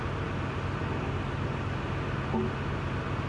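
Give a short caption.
A steady low machine hum throughout, with a few faint, light metal clicks and taps as parts are fitted by hand into a tractor powershift transmission case.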